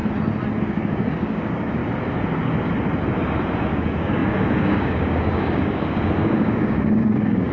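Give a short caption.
Traffic at a city intersection: minibuses, cars and a small box truck driving past, a steady mix of engines and tyres.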